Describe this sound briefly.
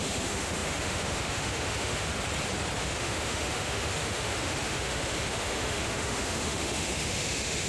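Rushing water of a stream tumbling down a small rocky waterfall.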